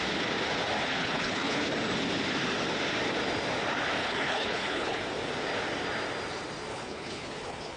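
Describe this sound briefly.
Jet airliner engines. A Boeing 737-800's CFM56 turbofans rumble loudly as it rolls along the runway.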